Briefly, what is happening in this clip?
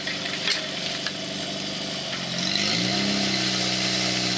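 Portable fire pump engine idling.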